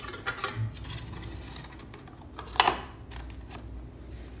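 Carbon-fibre exhaust can bracket being slipped over and worked around a carbon-fibre muffler by hand: light scraping and clicking, with one sharper click a little under three seconds in.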